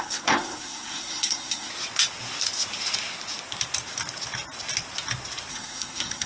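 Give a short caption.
Irregular sharp clicks and taps of hand tools and small parts against a Honda XL250S engine's cylinder head as a socket is fitted onto a head bolt.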